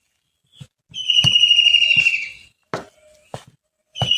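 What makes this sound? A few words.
whistle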